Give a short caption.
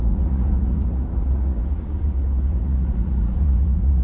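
Pickup truck driving, heard from inside the cab: a steady low rumble of engine and tyres on a dirt road, with the engine note rising and falling several times as the revs change.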